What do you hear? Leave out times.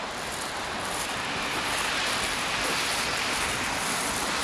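A tram rolling past on its rails.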